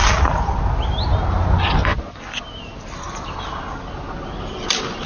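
Leafy branches rustling and brushing as they are grabbed and pulled, with small birds chirping now and then and one sharp snap near the end.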